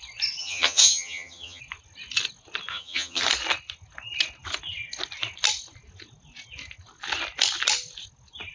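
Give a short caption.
CLIQ camping chair being unfolded: its folding legs and frame snap into place with about half a dozen sharp clicks spread through, with the nylon seat fabric rustling between them.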